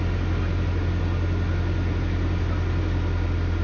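Light aircraft's engine and propeller running at steady power, heard from inside the cockpit as a loud, even low drone.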